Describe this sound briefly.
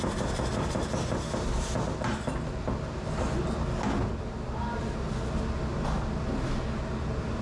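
A metal muffin tin being scrubbed cup by cup with a scouring pad, giving rapid scraping and metallic clatter, over the steady hum of commercial dish-room machinery.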